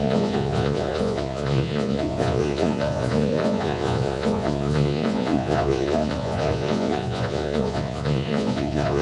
Argile Tour 1997, Bobo-Dioulassou